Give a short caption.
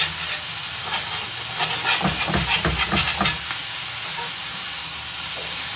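Marinated chicken steaks sizzling on a hot cast iron grill pan, with metal tongs clicking and scraping against the pan as the pieces are turned.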